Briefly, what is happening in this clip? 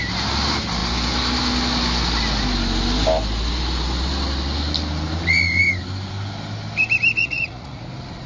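Vehicle engines running by the road.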